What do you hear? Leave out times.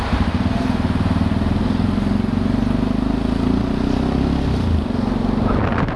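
Motorcycle engine running under way.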